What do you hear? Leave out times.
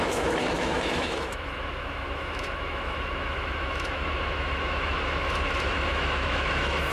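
Norfolk Southern diesel locomotives passing.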